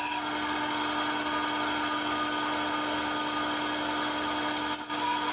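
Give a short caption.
Bandsaw running with a steady motor hum while its blade cuts through a wooden block, the cutting noise swelling and easing as the block is fed and turned.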